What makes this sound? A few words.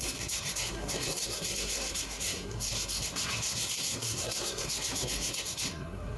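knife scraping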